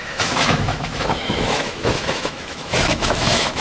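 Paper towel being pulled from a roll and handled, a papery rustling with a few light knocks, louder about three seconds in.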